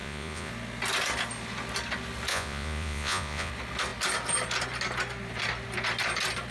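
Mini excavator's diesel engine running steadily while its bucket works the top of a soil pile. Several sharp clattering knocks come from rocks and earth being scraped and tumbling against the steel bucket, the loudest about four seconds in.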